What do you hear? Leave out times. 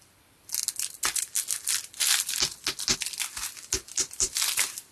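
Thin plastic lollipop wrapper crinkling and tearing as it is pulled off the candy by hand, in busy stretches of rustle.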